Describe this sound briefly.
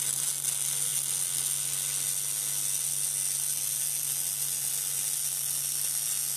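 MIG welding arc from a Bug-O CW5 automatic circle-welding carriage laying a circle weld on steel plate, crackling and buzzing steadily without a break, over a steady low hum.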